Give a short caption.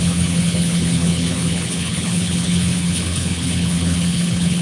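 Rice combine harvester's engine running steadily while it works the field, a constant low hum that holds an even pitch.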